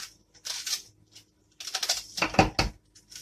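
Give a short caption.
Peeled onion and garlic cloves dropped and pushed into the plastic bowl of a mini food chopper.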